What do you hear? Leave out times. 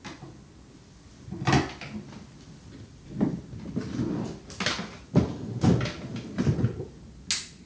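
Irregular knocks and clicks of objects being handled, about eight short sharp ones spaced unevenly.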